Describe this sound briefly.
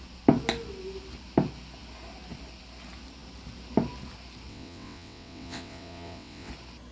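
A metal spoon stirring mayonnaise into a grated-cheese and corn salad in a glass bowl, knocking and clinking against the glass at irregular moments, about a dozen times.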